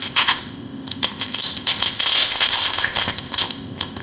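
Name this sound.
foil wrapper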